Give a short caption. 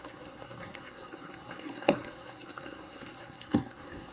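Chicken curry in coconut milk simmering in a pan with a faint steady bubbling, as it cooks to soften the potatoes and carrots. A few sharp pops or knocks come through it now and then.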